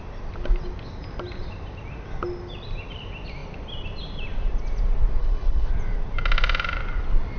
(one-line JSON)
{"title": "Rue du Maquis, Strasbourg, France - Ecole Ampère - Birds at the back of the Schoolyard", "date": "2018-04-06 14:59:00", "description": "Some stork birds at the back of the schoolyard.", "latitude": "48.56", "longitude": "7.78", "altitude": "141", "timezone": "Europe/Paris"}